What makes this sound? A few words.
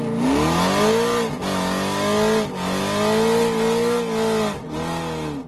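car engine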